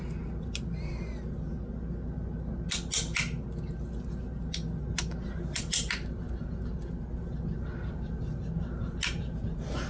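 Magnetic bean slider fidget toy clicking as its halves are slid and snapped into place by the magnets: about a dozen sharp clicks at irregular intervals, some in quick pairs and triples.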